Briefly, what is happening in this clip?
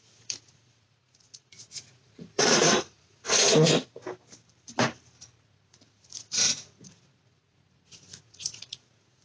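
Handling noise on a work table: irregular scrapes, rustles and small clicks as a resin-coated coaster and cups are moved about by gloved hands.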